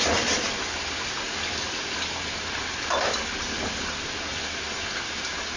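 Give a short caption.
Ribeye steaks simmering and sizzling in a cream pepper sauce in a frying pan, a steady bubbling hiss.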